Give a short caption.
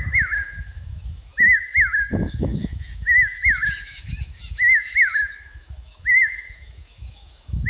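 Common hawk-cuckoo (brainfever bird) calling.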